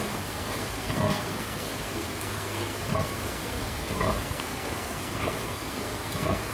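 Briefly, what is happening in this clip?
A sow's rhythmic nursing grunts as her piglets suckle.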